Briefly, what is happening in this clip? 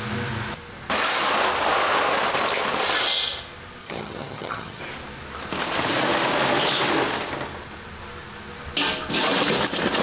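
Crushed ice crunching and clattering as a metal pot is pushed and turned down into it in a stainless steel sink to chill, in three loud spells.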